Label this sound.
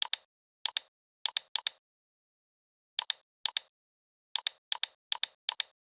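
computer mouse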